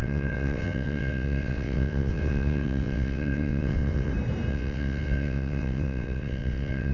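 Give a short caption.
Long intermodal container freight train rolling past at speed, its wagon wheels rumbling and clattering on the rails.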